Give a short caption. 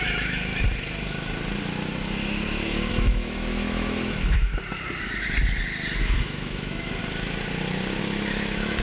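Go-kart engine heard from a helmet-mounted camera, revving up and falling away again and again as the kart brakes and accelerates through corners, with wind and rumble buffeting the microphone.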